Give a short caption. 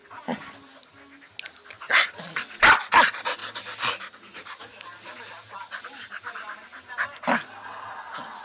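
Samoyed puppy making short, pitch-bending whines and yips and panting.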